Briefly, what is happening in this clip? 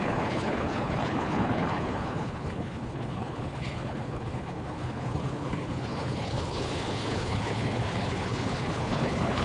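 City street traffic with buses driving past.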